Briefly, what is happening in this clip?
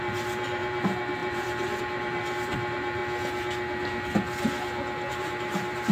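A steady hum with several soft knocks, as a cloth is wiped over a wooden box and bumps against it.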